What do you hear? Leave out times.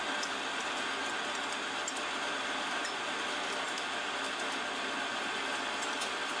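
Metal lathe running under cut, a carbide insert turning hot-rolled steel round stock to take off the mill scale. The spindle and gearing give a steady whir together with the cutting noise, and scattered sharp ticks sound throughout.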